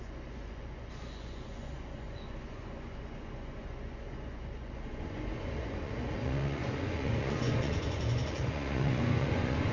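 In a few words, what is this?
bus engine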